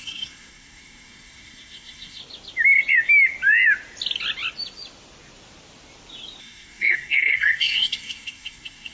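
A small songbird singing two short phrases of quick high chirps and downward-slurred whistles, the first about three seconds in and the second about seven seconds in.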